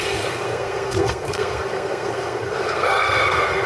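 Two sharp clicks close together about a second in, from handling the wires and clips of a breadboard circuit while chasing a loose connection, over a faint steady hum. A short breathy exhale follows near the end.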